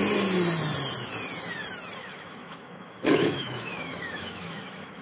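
Mixer grinder's motor run in short bursts with no jar fitted, a high whine that starts suddenly and then falls in pitch as the motor winds down, starting again about three seconds in. It is a test run after the coupler was replaced, with the mixer working properly.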